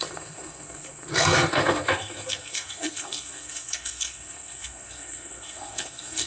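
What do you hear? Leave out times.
Kitchen prep: a knife knocking on a cutting board and a spoon and ingredients clattering in an aluminium pot, in many separate sharp knocks.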